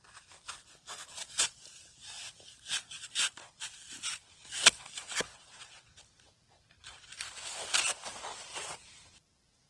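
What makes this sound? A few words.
rustling material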